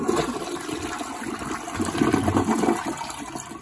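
American Standard Champion one-piece toilet flushing: a loud rush of water that starts suddenly, holds for about three and a half seconds as the bowl drains, then fades.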